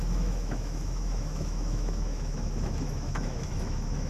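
Off-road jeep driving along a rough track: a steady low rumble of engine and ride, with wind on the microphone and a few light knocks.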